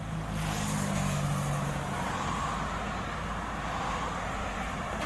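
Komatsu PC78US mini excavator's diesel engine working under load as the boom lifts and swings a full bucket of soil, with traffic passing on the road.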